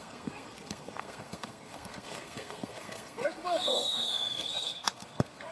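Scattered shouts and calls from players and spectators, with a long high steady tone lasting about a second just past the middle and two sharp knocks near the end.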